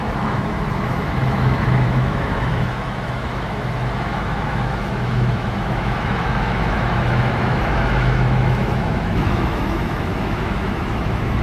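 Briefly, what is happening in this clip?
Distant city traffic noise: a continuous rumble and hiss, with a low steady hum.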